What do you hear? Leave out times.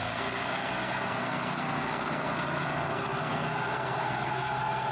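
Turbocharged Ford tractor diesel engine working under load as it pulls a disc plough through dry soil, with a faint high turbo whine above the engine note.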